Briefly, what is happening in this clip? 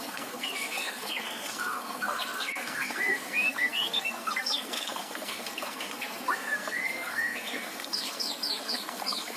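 White-rumped shama singing a continuous run of phrases, fast trills and sliding whistled notes, over a steady trickle of running water.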